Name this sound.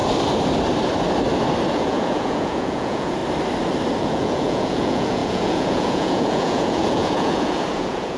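ocean surf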